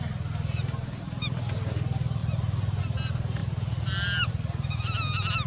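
Short, high-pitched wavering animal calls: one at the very start, another about three and a half seconds in, then a quick run of them, over a steady low hum.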